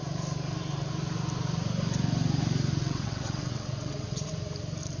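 Low engine drone of a motor vehicle off in the distance, swelling to its loudest about halfway and then easing off as it passes, with a few faint scattered ticks over it.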